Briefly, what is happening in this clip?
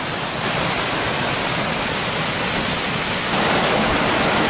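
Small woodland creek running over rocks and little cascades: a steady rushing hiss that jumps louder or softer in a few abrupt steps.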